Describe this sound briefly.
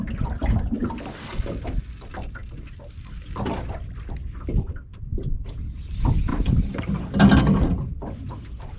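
Water lapping and slapping against a small boat's hull.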